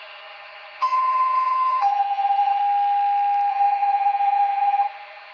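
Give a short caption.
Radio receiver picking up two transmissions of two-tone paging alert tones for a tornado alert test. Each one opens with radio hiss.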